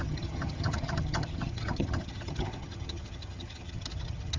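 Light, irregular clicking and rattling as a shift knob is twisted and unscrewed by hand from an S13's gear lever, with one sharper click about two seconds in.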